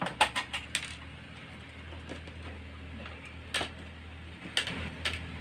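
Scattered hard plastic clicks and taps from a disassembled electric tyre air pump being handled, with its screws set into a plastic cup: a quick cluster of clicks about half a second in, then single taps around three and a half and four and a half seconds in, over a low steady hum.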